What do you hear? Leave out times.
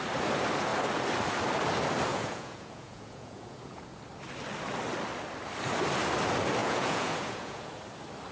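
Ocean surf on a beach: waves breaking and washing in slow swells.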